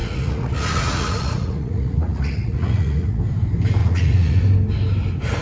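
A man breathing hard after high-intensity interval exercise: a few heavy breaths, the loudest about a second in, over a low steady hum.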